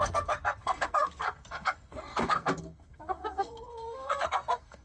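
Chickens clucking in short, quickly repeated notes, with a longer, drawn-out call about three to four seconds in.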